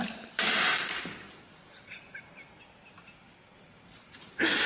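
Metal hand tools and sockets rattling in a tool cart drawer as they are sorted by hand: a sudden clatter about half a second in that dies away, a few faint clinks, then another rattle near the end.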